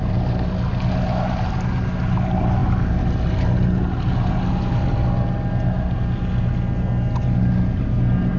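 Sportfishing boat's engine running with a steady low hum.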